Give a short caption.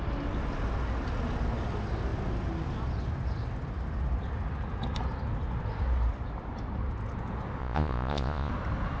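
Wind rumbling over a bicycle-mounted action camera's microphone while riding along a street, mixed with tyre and road noise.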